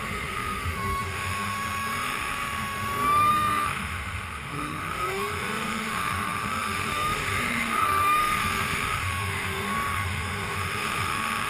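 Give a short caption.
Arctic Cat Crossfire 700 snowmobile's two-stroke twin engine running hard up a snowy hill.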